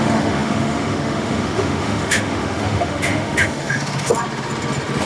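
Busy outdoor market ambience dominated by a steady engine hum, with a few sharp clicks in the second half.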